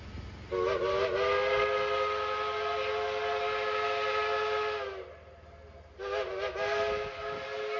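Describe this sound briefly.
Dollywood Express steam locomotive's chime whistle blowing several notes at once. It sounds four blasts.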